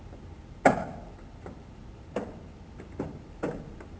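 Keys struck one at a time on a computer keyboard: about five separate clacks at uneven intervals, the first, about a second in, the loudest.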